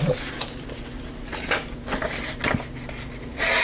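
A few faint clicks, then near the end a short hissing rasp as the Begg Microburst pocketknife's VG10 blade slices through a sheet of paper.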